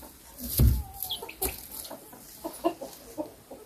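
A dull thump about a second in, then several soft, short clucking calls.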